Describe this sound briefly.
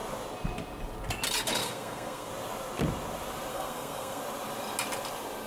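Workshop ambience: a steady background noise broken by a few scattered knocks and clatters.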